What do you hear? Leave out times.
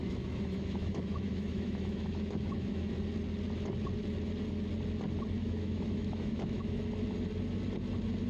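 Car engine running and tyre noise on a wet road during rain, heard from inside the cabin: a steady hum whose pitch shifts a little as the car changes speed, over an even wash of road and rain noise.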